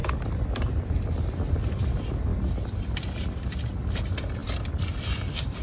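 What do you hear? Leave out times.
Steady low rumble of a car heard from inside the cabin.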